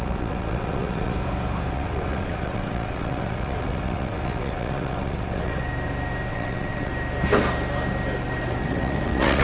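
A Stockholm Metro C6 train standing at a station, its equipment giving a steady low hum, with a thin high tone held for a few seconds from about halfway. A sudden loud hiss comes about three-quarters of the way through, then a louder clatter of knocks near the end.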